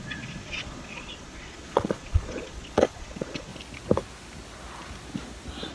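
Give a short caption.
Scattered faint taps and knocks from a hand on a laptop keyboard and the phone held over it.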